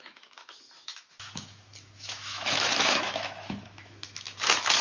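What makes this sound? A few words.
paper bag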